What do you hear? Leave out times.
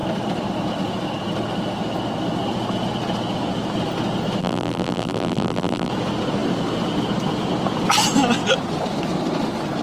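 A truck driving along a gravel road, heard from inside the cab: a steady rumble of engine and tyres on gravel.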